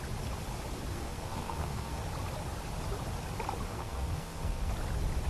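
Flooded river water flowing steadily past the bank: a faint, even rush with no break.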